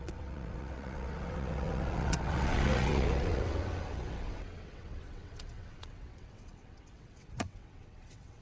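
A motor vehicle passing close by, its engine hum and tyre noise swelling to loudest about three seconds in and fading away over the next few seconds. A few sharp knocks of a knife on a wooden chopping block, the loudest about seven and a half seconds in.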